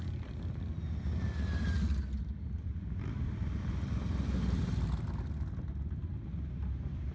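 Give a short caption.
A steady procession of touring and cruiser motorcycles riding past one after another, engines running in a continuous low rumble. Several times the engine note drops in pitch as a bike goes by.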